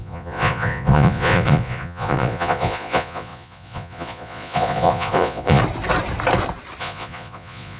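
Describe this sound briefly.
Scissors snipping irregularly through a leather handbag's fabric lining, with rustling of the bag's fabric as it is handled between cuts.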